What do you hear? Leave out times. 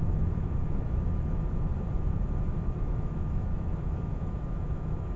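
A steady low rumble with a faint, constant high hum over it.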